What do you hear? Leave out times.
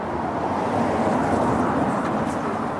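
Street traffic: cars driving past on a narrow street, over a steady traffic rumble.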